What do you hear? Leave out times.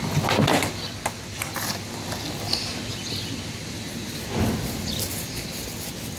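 Skateboard being ridden and flipped on a concrete sidewalk beside a low wooden box.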